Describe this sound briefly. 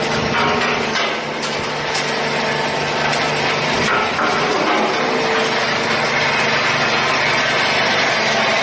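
Waste car engine crusher running steadily. Crushed metal pieces drop onto its spring-mounted vibrating steel feeder tray in scattered clicks and rattles.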